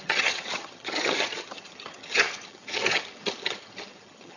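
Packing material being handled and pulled off a shipping box: paper and plastic wrapping crinkling and rustling in irregular bursts, quieter near the end.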